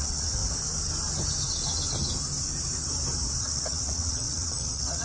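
A steady high-pitched drone of insects in chorus, unbroken throughout, over a continuous low rumble.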